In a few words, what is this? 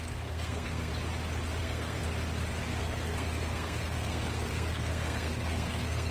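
rain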